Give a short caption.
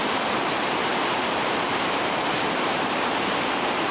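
Whitewater rapids rushing over boulders: a steady, unbroken noise of churning water.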